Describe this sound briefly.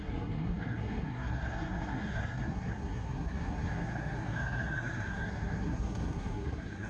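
Rental go-kart engine running hard under the driver, heard from on board; its pitch drops and climbs again as the kart slows for corners and accelerates out of them.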